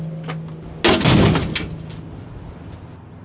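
A low steady hum, then a sudden loud crash about a second in, with a second hit just after, dying away over about a second.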